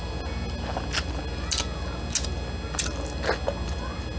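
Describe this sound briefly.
Close-up eating sounds of shrimp eaten and peeled by hand: about six sharp, wet clicks and smacks of lips, fingers and shell.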